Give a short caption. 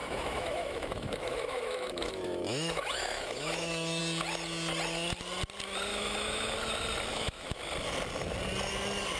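Large-scale RC buggy's motor revving up and down as it drives hard over dirt, with rushing wind and dirt noise on the onboard microphone.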